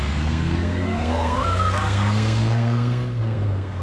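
Off-road vehicle engine accelerating as it pulls away, its pitch rising for about two seconds and easing off near the end.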